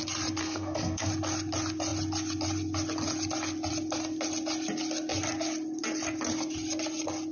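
Cake batter being stirred by hand in a bowl: a utensil scraping and clicking against the bowl in quick, irregular strokes, with a steady hum underneath.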